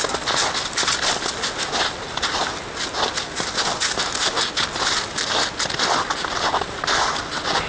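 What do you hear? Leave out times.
A person's footsteps walking over thin snow, a steady run of short steps.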